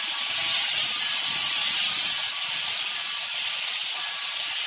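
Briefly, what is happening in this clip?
Handheld power tool working the steel of an old Milwaukee reciprocating-saw blade, a high hiss over a motor whine that wavers in pitch under load. It runs in two long passes.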